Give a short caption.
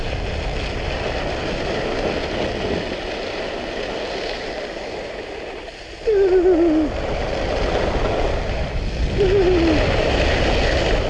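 Trikke Skki blades carving over hard, cold snow, with wind rushing on the microphone.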